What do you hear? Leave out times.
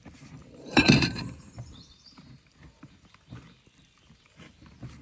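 Irregular light knocks and taps.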